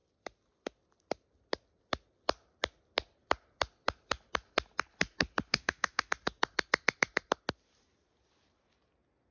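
Hands clapping in an accelerating run: slow claps that speed up steadily into a rapid patter of about ten a second, then stop short of the end.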